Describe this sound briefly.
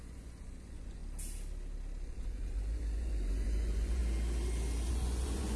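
City bus pulling away from a stop.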